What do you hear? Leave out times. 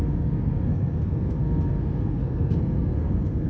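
Steady cabin noise inside an Airbus A321-200 airliner: a constant deep rumble of engines and airflow with a faint even hum above it.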